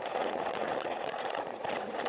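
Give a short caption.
Battery-powered Plarail toy train (a Thomas the Tank Engine model) running along plastic track: a steady motor-and-gear whir with frequent clicks and rattles from the wheels on the track.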